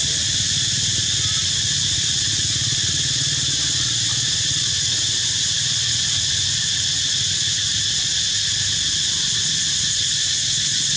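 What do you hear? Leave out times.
Steady, high-pitched buzzing of an insect chorus over a low, even rumble, unchanging throughout.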